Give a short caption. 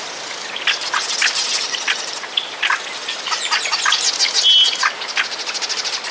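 A busy chorus of many birds chirping and calling.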